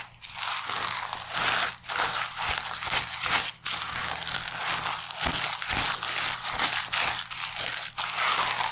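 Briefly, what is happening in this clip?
Silicone spatula stirring and folding a thick, damp mashed-chickpea mixture in a glass bowl: continuous squishing and scraping with many small clicks as the spatula works the mix against the glass.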